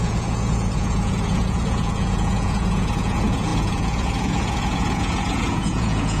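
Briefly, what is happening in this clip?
Diesel farm tractor engines running steadily at close range.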